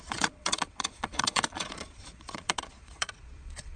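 Tableware clinking: a spoon and dishes tapping against each other in a quick run of sharp clinks over the first two seconds, then a few more spaced out.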